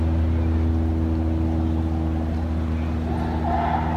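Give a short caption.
A steady low engine hum.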